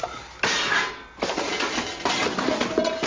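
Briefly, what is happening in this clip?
Crashing and clattering of objects being smashed and knocked about, with clinking of metal and glass.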